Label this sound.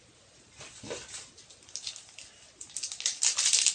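card pack wrapper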